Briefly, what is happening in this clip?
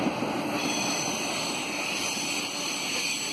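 Rotem 2005-series electric multiple-unit train rolling past slowly as it arrives, a steady rumble of wheels on rail that swells and eases.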